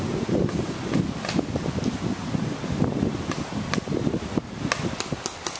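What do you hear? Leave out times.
Paintball markers firing during a game.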